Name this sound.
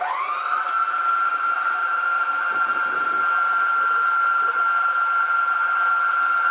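milling machine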